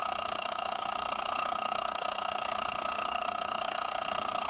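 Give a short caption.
Small laminar-flow free-piston Stirling engine generator running, its aluminium piston and magnets oscillating in a coil.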